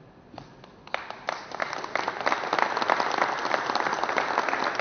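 Audience applauding, starting about half a second in and building up steadily.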